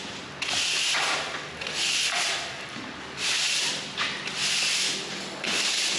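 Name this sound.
broom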